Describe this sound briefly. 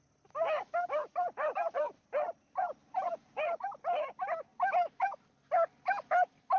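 Beagles baying on a rabbit's trail.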